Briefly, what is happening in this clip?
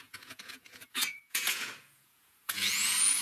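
Irregular scraping and clanking of steel bars and channel being handled on a wooden workbench.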